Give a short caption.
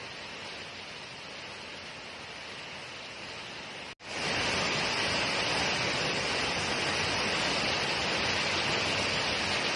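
Tall waterfall plunging into a pool, a steady rushing roar of falling water.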